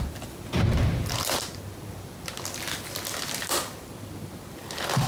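Short rustles and crinkles of plastic sheeting as hands handle a paint-covered canvas on a cake spinner, with a sharp click about three and a half seconds in.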